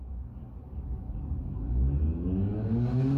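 A motor vehicle's engine accelerating: a low rumble that grows louder from about half a second in, its pitch rising over the last two seconds.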